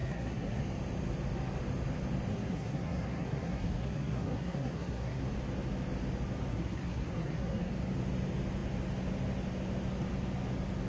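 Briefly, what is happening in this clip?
Steady low drone of a standing diesel passenger train's engines at a station platform.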